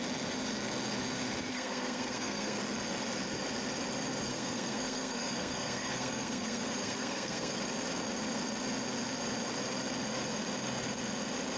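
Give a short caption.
Haulage cable of the Great Orme cable tramway running over the pulleys between the rails: a steady, unchanging whirring hum with a high whine.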